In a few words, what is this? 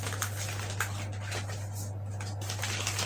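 packaging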